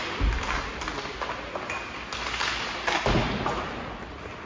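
Ice hockey play in a rink: sharp clacks of sticks and puck, with two heavy thumps against the boards, about half a second in and just after three seconds.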